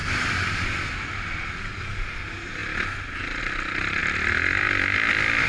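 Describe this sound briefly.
Honda CRF450 motocross bike's single-cylinder four-stroke engine, heard through a helmet-mounted camera, revving up in four bursts of acceleration and easing off between them, with wind noise and a few sharp knocks.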